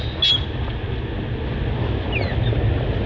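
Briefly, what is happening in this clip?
Infant long-tailed macaque giving distress squeals.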